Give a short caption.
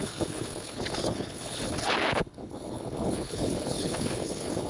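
Gas welding torch flame hissing steadily as it heats and welds sheet steel.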